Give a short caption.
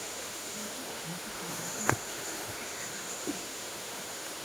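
Steady rush of spring water running over rocks into a shallow pool.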